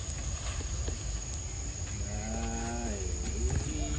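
A single low, drawn-out animal call lasting about a second, held on one pitch and dropping at the end, over a faint steady high-pitched whine and low rumble.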